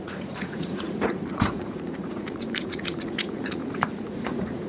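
Whiteboard duster rubbed over a whiteboard to wipe off a drawing: a faint run of short scrubbing strokes.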